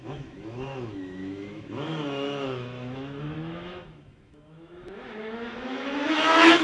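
Suzuki GSX-R600 SRAD's inline-four engine revving as the bike rides off. The revs rise and fall, dip about halfway through, then climb hard to their loudest near the end before the pitch drops.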